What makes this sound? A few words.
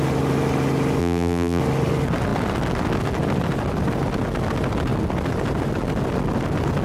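engine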